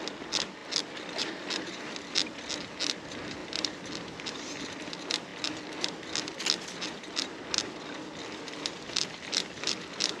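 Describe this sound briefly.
Carrera Hellcat mountain bike riding along an off-road path.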